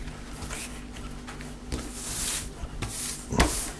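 Soft rubbing and brushing of hands and a lump of fresh pasta dough on a countertop as the dough is pressed over dry crumbs to pick them up. There is a light knock near the end.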